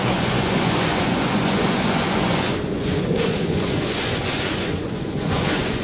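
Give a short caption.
Hurricane-force wind and heavy, wind-driven rain blowing hard and without let-up, with wind buffeting the microphone; the sound shifts abruptly a few times.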